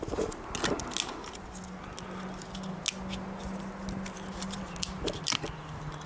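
Irregular sharp crackles and ticks from twigs and kindling in a brick rocket stove's firebox as the fire is being lit.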